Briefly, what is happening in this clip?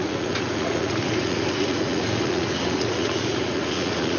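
Potato chunks deep-frying in hot oil in a large iron kadhai: a steady, dense sizzle with scattered small pops, while a perforated steel skimmer turns them.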